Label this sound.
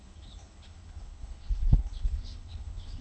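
bird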